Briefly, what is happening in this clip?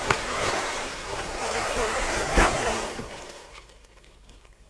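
Therm-A-Rest NeoAir XTherm Max inflatable sleeping pad rustling as a person shifts his weight and lies down on his side on it.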